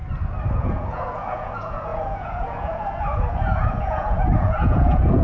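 A pack of rabbit hounds baying and yelping together, many overlapping voices, on a rabbit they have cornered in a thicket; the cries grow louder near the end. A heavy low rumble runs underneath.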